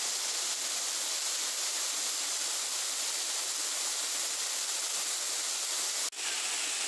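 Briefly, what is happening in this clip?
Waterfall pouring down a rock face onto the rocks below: a steady, even rush of falling water.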